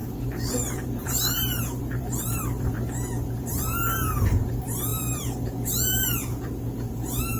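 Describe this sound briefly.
Eight-day-old kittens mewing: repeated short, high-pitched mews, each rising and falling in pitch.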